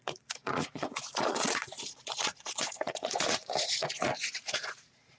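Hands handling and opening a cardboard hockey card hobby box: a quick run of rustling, scraping and clicking that stops about four and a half seconds in.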